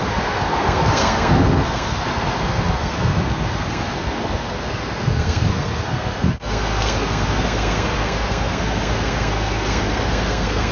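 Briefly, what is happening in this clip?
City street background noise: a low traffic rumble with a few faint short clicks.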